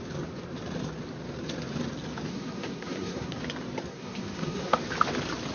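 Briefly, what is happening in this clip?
Steady rain with drips ticking on a balcony, while Eurasian tree sparrows feed and give a few short chirps.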